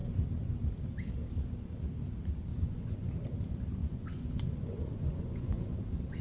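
Natural ambience with steady high-pitched insect trilling, a short high call repeating about once a second, and a few brief rising bird chirps, over a low steady rumble.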